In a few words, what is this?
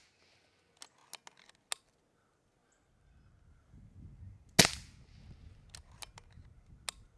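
air rifle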